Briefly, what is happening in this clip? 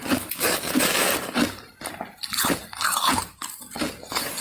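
Loose freezer frost crunching as fingers squeeze and break it up in a plastic bag, a dense, uneven run of small crackles.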